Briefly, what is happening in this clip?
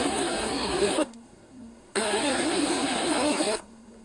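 FM tuner hiss from the Sony DAV-560 receiver being stepped through empty or weak channels.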